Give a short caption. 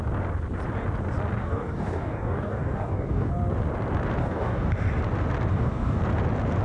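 Wind rushing over the camera microphone in flight under a paraglider, a steady buffeting rumble with a few brief knocks and gusts.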